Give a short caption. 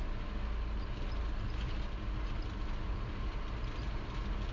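Toyota Bandeirante 4x4 motorhome driving, heard from inside, with a steady low rumble and a constant rattle and clatter of the body and fittings.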